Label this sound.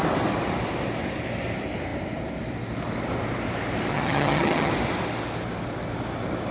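ocean waves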